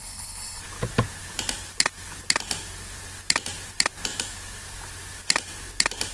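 Computer mouse button clicks: six sharp clicks in three pairs about half a second apart, with two softer thuds a little over half a second in, over a faint low hum.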